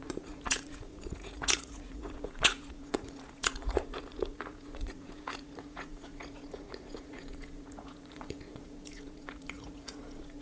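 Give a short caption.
Close-up eating sounds: chewing with crunchy bites and wet, sticky mouth clicks as chicken and rice with crispy fried topping are eaten by hand.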